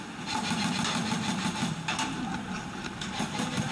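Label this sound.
airsoft gun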